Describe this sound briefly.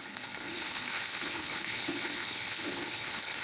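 Cashews, green chillies and curry leaves sizzling in hot ghee in a pan, the tempering for pongal.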